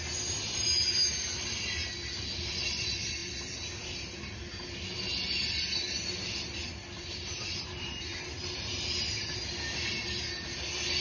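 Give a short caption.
Freight train of coal hopper cars rolling past: a steady rumble of wheels on rail with high-pitched, wavering wheel squeal throughout.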